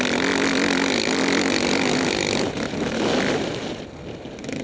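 Dirt bike engine running under throttle, its note wavering slightly, with wind rush over it. About two and a half seconds in the engine note drops away and the sound gets quieter as the bike eases off the throttle.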